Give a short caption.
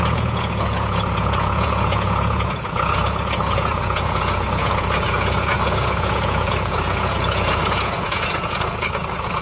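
1955 Bristol 22 crawler tractor's 2.2-litre four-cylinder petrol/TVO engine running steadily while pulling a plough, with frequent light rattles.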